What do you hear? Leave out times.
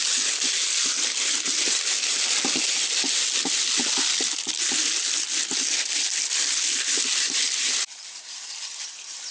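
Disposable plastic gloves crinkling as hands sprinkle spices over a whole fish on a woven bamboo tray and rub them in: a loud, dense, crackly rustle.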